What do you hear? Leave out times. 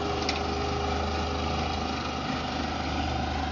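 IHC 1055 tractor's diesel engine running steadily while mulching grass. A steady whine sits over the deep engine drone throughout.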